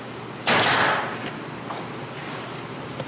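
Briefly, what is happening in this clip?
Cordless nail gun firing three nails into wooden scenery pieces, each a sharp shot with a short fading tail.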